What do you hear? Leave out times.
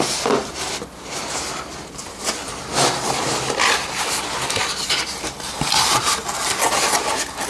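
Plastic wrapping and cardboard packaging crinkling and rustling as the toy's parts are unpacked by hand, with irregular crackles and small knocks.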